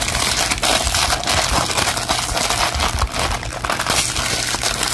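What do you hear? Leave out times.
Gloved hands opening a small cardboard Minecraft Mob Head Minis blind box.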